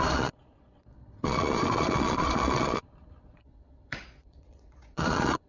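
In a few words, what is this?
stand mixer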